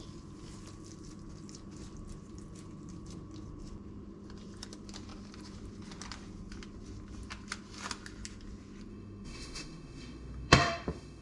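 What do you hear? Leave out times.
Gloved hands working ground beef in a burger-patty mould and setting the patties on paper squares on a plate: soft squelching, paper rustling and light clicks and taps of mould and plate, over a steady low hum.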